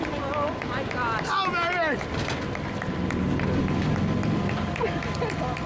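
A high-pitched excited cry with swooping pitch about one and a half seconds in, over outdoor hubbub with scattered sharp clicks and a low hum in the second half.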